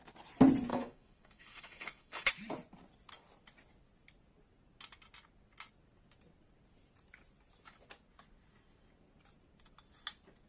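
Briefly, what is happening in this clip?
A cardboard box and white polystyrene tray holding a die-cast model truck being handled and opened: rubbing and scraping with several sharp knocks.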